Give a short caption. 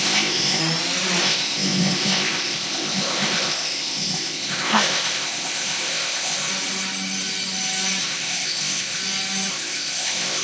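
Axe 100 SS micro RC helicopter in flight: the brushless main motor and rotors buzz steadily, with a thin high motor whine above.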